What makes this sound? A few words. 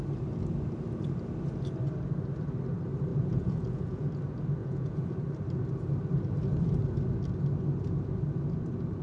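car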